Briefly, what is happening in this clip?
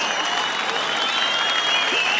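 A large audience applauding after a joke, with high whistling tones over the clapping.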